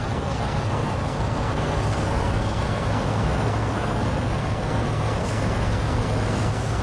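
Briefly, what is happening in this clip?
Diesel semi-trucks idling close by, a loud, steady rumble with a low hum.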